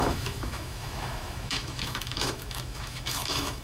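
A sharp knock at the start, then faint, scattered clicks and rustles of hands handling an adhesive stencil transfer and craft tools on the board, over a low steady hum.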